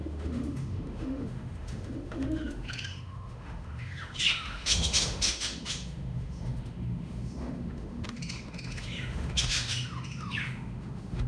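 A flock of budgerigars chirping and chattering, with two louder bursts of calls about four and a half and nine and a half seconds in, over a low steady hum.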